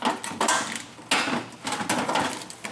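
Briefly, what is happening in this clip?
Tape being pulled off a rolling shutter housing and the hood cover handled and lifted off it: several short, irregular peeling and clattering noises.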